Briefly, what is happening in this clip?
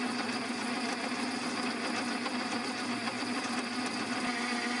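Electric motor of a Parkside PTBMOD 710 B2 bench pillar drill running steadily under load as a 12 mm bit cuts into 4 mm steel plate with no pilot hole.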